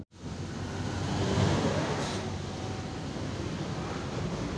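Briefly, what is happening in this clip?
Wind rushing over the microphone with road noise from a moving vehicle.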